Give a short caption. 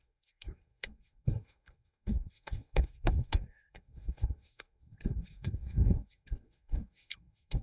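Hands working bare skin during an arm massage.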